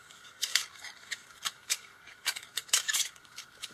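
A tape measure's coiled recoil spring being let unwind by hand, giving irregular sharp clicks as the reel slips round in its plastic case.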